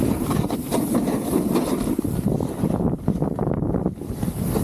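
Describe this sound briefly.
Gnu Headspace snowboard sliding and scraping through soft, chopped-up snow, a continuous, uneven rushing with wind buffeting the body-mounted microphone.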